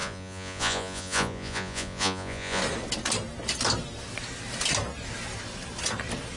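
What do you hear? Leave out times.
Irregular clicks and knocks of a drain inspection camera's push cable being fed by hand into a floor drain and tapping against the drain and its case, over a steady low hum.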